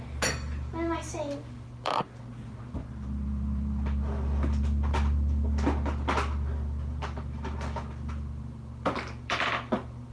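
Scattered knocks and clatters of small objects being handled away from the microphone, with one sharp click about two seconds in and a cluster of clicks near the end. A faint distant voice comes briefly near the start, and a low steady hum runs through the middle.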